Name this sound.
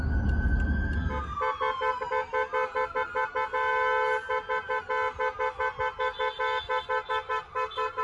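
police siren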